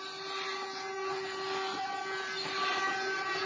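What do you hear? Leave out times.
Traditional Brazilian ox cart (carro de boi) singing.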